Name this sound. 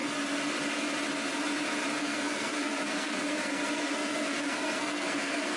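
blow dryer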